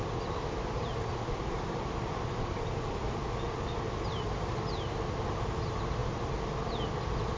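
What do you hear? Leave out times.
Steady buzzing hum of many honey bees flying around an active hive, with a few short, high chirps that fall in pitch scattered through it.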